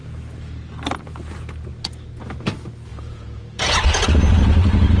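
Suzuki ATV engine started with a sudden burst nearly four seconds in, catching at once and running with a fast low pulsing. Before it, a low steady hum and a few light clicks.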